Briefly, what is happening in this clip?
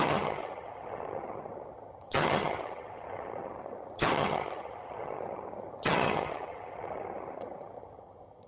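Five shots from a Smith & Wesson .38 Special revolver firing handloaded rounds.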